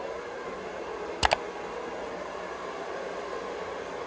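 Hand-held hair dryer blowing steadily while hair is styled with a round brush. Two sharp clicks in quick succession a little under one and a half seconds in.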